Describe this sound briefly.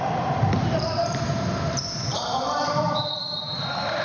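Basketball game sounds in a large, echoing gymnasium: a ball bouncing on the court, players' shouted voices and short high squeaks.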